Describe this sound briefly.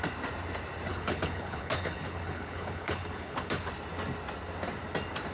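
Electric passenger train rolling past close by, its wheels clicking sharply and irregularly over rail joints under a steady low rumble.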